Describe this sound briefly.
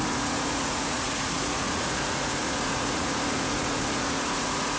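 Jet boat's carbureted inboard engine running hard at speed through open exhaust headers, very loud and steady.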